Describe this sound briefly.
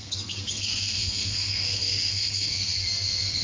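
Dense outdoor bird chirping throughout, with a few short, faint rising-and-falling squeaks from a small animal and a steady low hum underneath.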